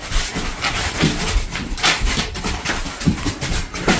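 A dog tugging on a plush toy, with a few short, low grunts and irregular scuffling sounds, fairly quiet.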